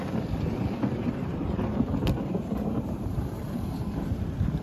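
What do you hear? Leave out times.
Wind buffeting the microphone: a steady rumbling noise with no distinct events.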